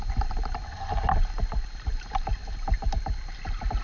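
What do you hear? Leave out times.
Water moving around a submerged camera near a drainage outflow: a continuous low rumble with crackling and a steady hum.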